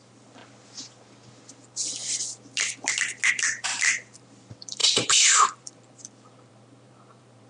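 A person's close-up mouth and breath noises: a series of short, sharp clicks and hissy puffs, and about five seconds in a louder hissing burst that falls in pitch.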